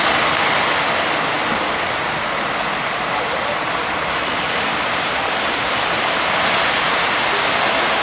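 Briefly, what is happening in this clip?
Steady rushing noise of sea surf.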